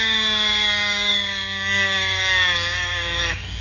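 Handheld rotary tool with a diamond-coated bit grinding into soft sedimentary stone: a steady high-speed whine that sinks slightly in pitch as it cuts, then stops about three and a half seconds in.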